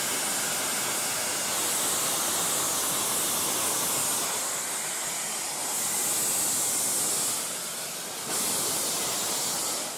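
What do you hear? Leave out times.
Steam locomotive 46521, an LMS Ivatt Class 2MT 2-6-0, standing at a platform and hissing steam loudly and steadily.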